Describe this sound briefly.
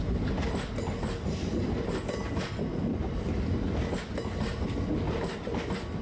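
Open box wagons of a freight train rolling past: a steady rumble of steel wheels on rail with repeated clacks over rail joints, and a brief high wheel squeal several times.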